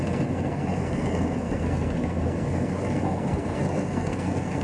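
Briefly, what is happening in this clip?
Kubota DC95 combine harvester, fitted with a DC105 header and gearbox, running steadily as it cuts rice: a loud, even diesel engine drone with the machinery turning under it.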